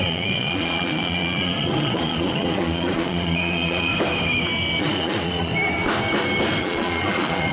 a peacefull and dignified claim for recognition of human rights, supported by many citizens